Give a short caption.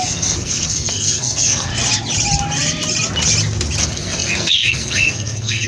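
Rabbits chewing and rustling dry corn husks, a faint crackle of small crunches. Birds call over it.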